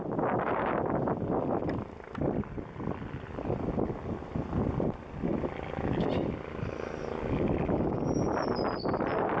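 Wind buffeting the microphone in irregular gusts, over a distant Agusta A109S Grand helicopter coming in to land.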